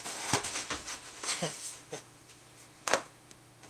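Clear plastic packaging crackling and squeaking as it is handled, in a few short sharp crackles, the loudest about three seconds in.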